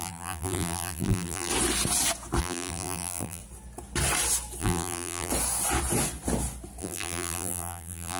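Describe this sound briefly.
Hands mixing and kneading sticky polvilho (cassava starch) cheese dough as more starch is worked in: irregular squishing and rubbing sounds, many short strokes of varying loudness.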